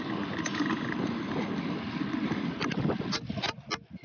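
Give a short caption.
Wind and road rumble on a bike-mounted GoPro while riding.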